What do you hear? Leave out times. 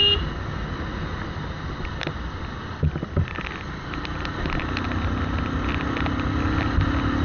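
Motorcycle riding along a winding road, its engine running under a steady rush of wind and road noise.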